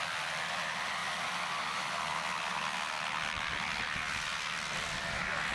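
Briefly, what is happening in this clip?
Single-engine propeller plane's piston engine and propeller running steadily at taxi power as it moves away across the airfield.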